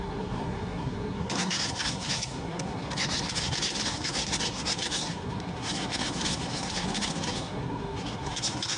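Brisk hand rubbing and scuffing on the front of a cast-iron BMW M20 engine block with a shop rag and a hand-held sanding disc, cleaning the surface for the timing-cover gasket. It comes in several quick bursts of strokes starting about a second in, over a steady hum.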